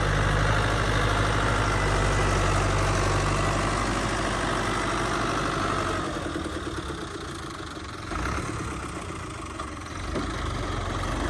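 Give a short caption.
Fiat 640 tractor's diesel engine running steadily as it pushes soil with a hydraulic front blade.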